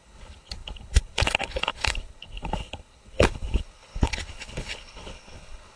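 Handling noise: irregular sharp clicks and crackly scraping rustles of hard objects being picked up and moved, the loudest click about three and a half seconds in.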